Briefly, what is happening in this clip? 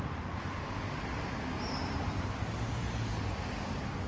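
Road traffic on a city street.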